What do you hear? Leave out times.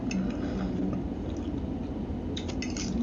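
Someone eating instant noodles with a metal fork from a ceramic bowl.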